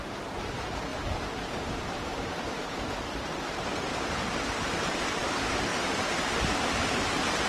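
Rushing water of a mountain stream and waterfalls, a steady even hiss that slowly grows louder.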